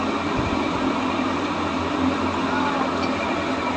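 Kitchen tap running steadily, its water splashing into the sink.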